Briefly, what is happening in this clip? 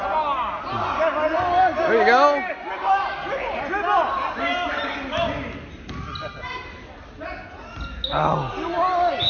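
A basketball bouncing repeatedly on a hardwood gym floor, amid shouting voices that echo in the large hall.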